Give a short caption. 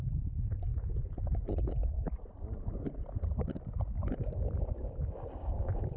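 Water sloshing and gurgling around an action camera held under a river's surface: a dense, muffled rumble with scattered crackles.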